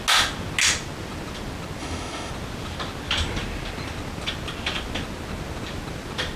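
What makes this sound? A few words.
clicks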